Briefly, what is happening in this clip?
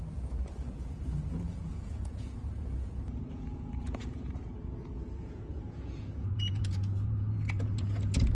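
Luggage trolley wheels rolling along a hotel corridor with a low, steady rumble.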